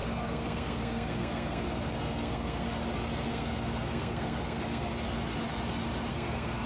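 New Holland combine harvester running steadily at close range while harvesting grass seed from windrows. Its engine and threshing machinery make a loud, even drone with a steady hum, while straw and chaff blow out of the rear.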